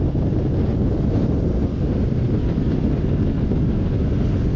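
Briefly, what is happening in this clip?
Motorcycle engine running at speed under heavy wind rush on the microphone.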